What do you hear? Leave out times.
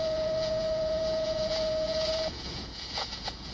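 Radio scanner playing a two-tone sequential page, the kind of dispatch tone-out that sets off sirens.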